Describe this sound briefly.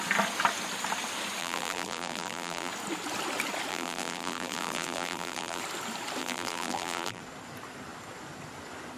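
Shallow stream running over rocks.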